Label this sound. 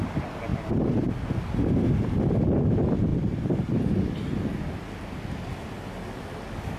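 wind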